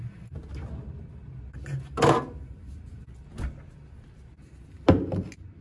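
Knocks and clunks of a drinks fridge being opened and a can handled, the loudest about two seconds in; near the end an aluminium beer can's tab is cracked open with a short, sharp snap.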